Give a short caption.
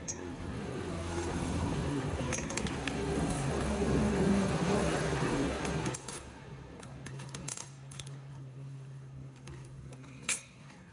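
Metal engine parts and hand tools clinking and clattering as a motorcycle engine is taken apart.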